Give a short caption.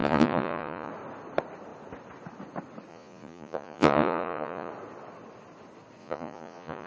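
Aerial fireworks shells bursting: a series of sharp booms, each trailing off in a long rolling echo.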